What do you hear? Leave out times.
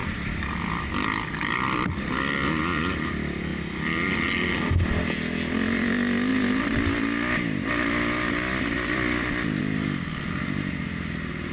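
Motocross bike engine heard from the rider's helmet camera, revving up and down through corners and straights as it is ridden round a rutted track. A few sharp knocks cut in as the bike hits bumps.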